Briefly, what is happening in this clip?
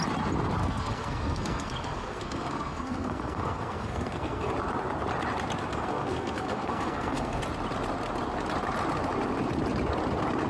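1/8-scale coal-fired live steam train running along the track, with wheels clattering over the rails.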